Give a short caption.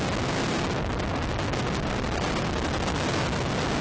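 Freefall wind rushing over a skydiver's helmet-mounted camera microphone: a loud, steady rush of noise that barely varies.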